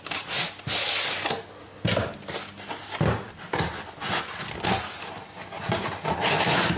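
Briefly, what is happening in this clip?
Cardboard packaging handled as it is opened: a sleeve slid off a white cardboard box and the box lid lifted open, with irregular rubbing and scraping and a few light knocks.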